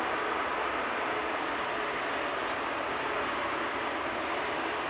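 Airbus A380-841 airliner's four Rolls-Royce Trent 970 turbofan engines running steadily at low taxi thrust as the jet turns to line up for take-off.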